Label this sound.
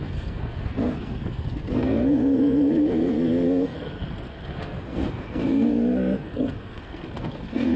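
dirt bike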